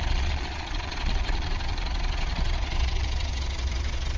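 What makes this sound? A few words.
diesel engine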